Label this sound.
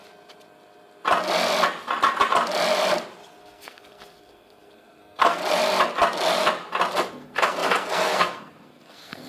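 sewing machine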